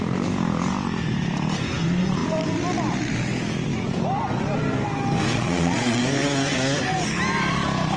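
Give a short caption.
Motocross dirt bike engines revving up and down over and over as the bikes race over the jumps of a dirt track, with people's voices mixed in throughout.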